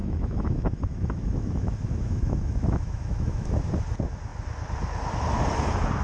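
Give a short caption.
Wind buffeting the microphone of a motorcycle helmet camera while riding, with the motorcycle's engine and road noise running steadily underneath.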